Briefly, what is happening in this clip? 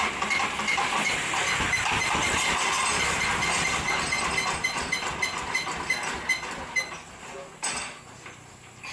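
Diesel engine of a mobile rice-milling vehicle running just after a hand-crank start.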